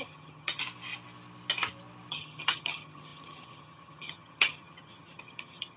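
Metal spoons and forks clinking and scraping on ceramic plates during a meal: irregular sharp clinks, the loudest one nearly four and a half seconds in.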